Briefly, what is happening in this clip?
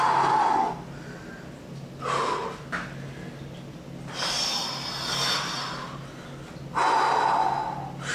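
A man breathing hard from exertion.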